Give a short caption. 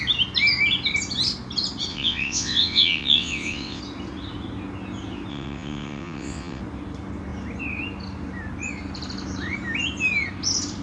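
Small songbirds chirping and singing in busy bursts, with quieter gaps, over a steady low background hum.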